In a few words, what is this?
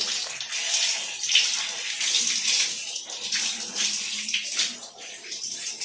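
shower hose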